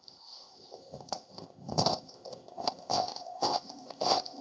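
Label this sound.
chewing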